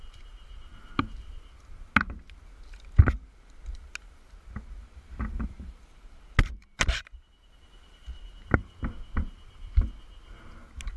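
Irregular knocks and scuffs of a tree climber's boots, gloved hands and rope gear against a pruned Japanese cedar trunk during a roped descent, with a burst of closely spaced knocks a little past the middle.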